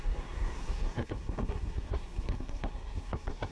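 Passenger train running, heard from inside: a steady low rumble with many irregular clicks and rattles, and wind buffeting the microphone.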